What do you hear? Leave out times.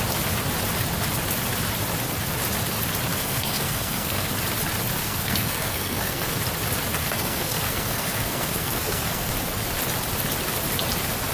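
Steady rain falling on a surface, an even hiss with scattered faint drop ticks.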